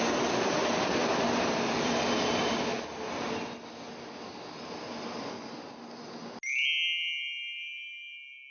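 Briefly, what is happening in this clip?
N700-series shinkansen pulling out of the platform, its cars rushing past with a loud steady rumble and faint motor whine.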